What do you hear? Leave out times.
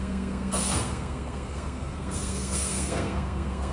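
M&R Stryker automatic screen printing press running.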